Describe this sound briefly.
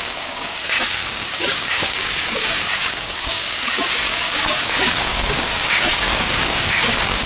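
Fiber laser cutting machine cutting sheet steel: a steady hiss of assist gas from the cutting head, broken by many short crackling ticks as the beam cuts slots and pierces small holes.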